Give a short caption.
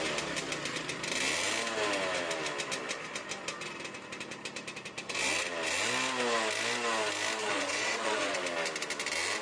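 Suzuki Satria 120 ("Xìpo") two-stroke single-cylinder motorcycle engine running and being revved again and again, its pitch climbing and falling with each blip of the throttle.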